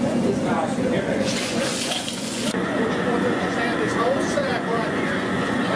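Several people talking in the background, no one voice clear. A brief hissing rush starts about one and a half seconds in and cuts off sharply about a second later.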